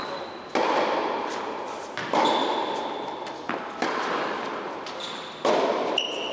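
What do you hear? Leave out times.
Tennis rally on an indoor hard court.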